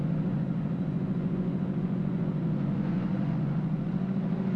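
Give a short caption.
A large engine running steadily at a constant speed, a loud, even low drone.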